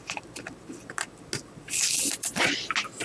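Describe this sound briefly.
1989 Topps football cards being flipped through by hand, cardboard sliding against cardboard: a string of light snaps and clicks.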